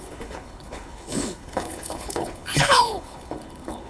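A toddler babbling: a short vocal sound about a second in, then a high squeal that glides down in pitch near the three-second mark, with a few faint taps in between.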